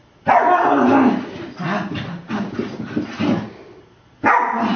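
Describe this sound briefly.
Australian Cattle Dog mix barking in play, in short bouts.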